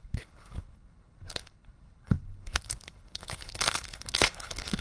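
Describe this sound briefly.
Crinkly packaging being handled and torn open by hand, in three spells of dense crackling and tearing.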